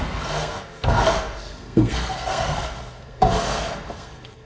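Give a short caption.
Bread dough being pushed and dragged across a floured work table while it is shaped for a banneton.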